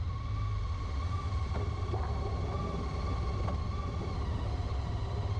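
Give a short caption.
Honda ST1300 Pan European motorcycle's V4 engine running steadily, its sound mostly low-pitched.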